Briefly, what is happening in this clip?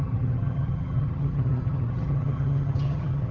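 Steady low mechanical hum, with a few brief soft rustles over it.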